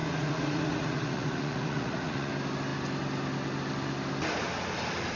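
Nissan Patrol 4x4 engine running at a steady, even pitch while the truck sits bogged in deep mud. About four and a half seconds in, the sound switches abruptly to a rougher, noisier engine sound.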